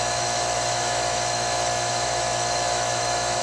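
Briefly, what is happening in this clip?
Air-conditioning condensing unit running steadily: compressor and condenser fan give an even hum with a constant high whine.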